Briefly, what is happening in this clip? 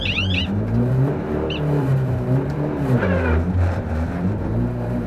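Rally car engine revved again and again.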